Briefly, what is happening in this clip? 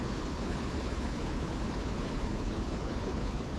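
Steady noise of heavy surf breaking on a rocky shore, mixed with wind rumbling on the microphone.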